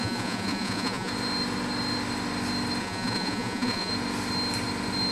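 Steady drone of running workshop machinery: a constant low hum with a thin, high, steady whine over it.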